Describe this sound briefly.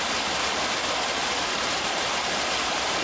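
Fast, deep floodwater rushing across a street from an overflowing stream.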